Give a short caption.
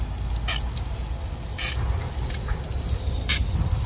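Water from a garden hose spraying and pattering onto leafy plants and soil, a steady hiss with a low rumble beneath it. Sharp clicks come at irregular moments all through it.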